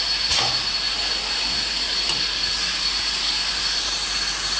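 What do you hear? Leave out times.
Automatic jar filling and capping machine running.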